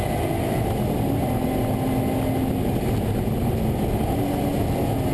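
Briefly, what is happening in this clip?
Lotus Exige S's supercharged 3.5-litre V6, heard from inside the cabin under hard driving: the engine note climbs and falls repeatedly as it pulls through the gears.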